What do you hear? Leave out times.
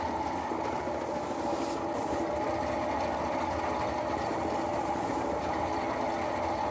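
Motor-driven abrasive drum running steadily as a sheepskin's flesh side is pressed against it and buffed to a suede (velour) nap.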